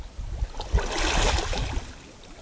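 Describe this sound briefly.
A moose wading through shallow water.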